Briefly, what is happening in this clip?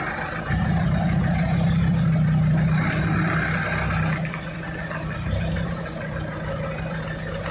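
Truck engines running on a muddy track, rising and easing.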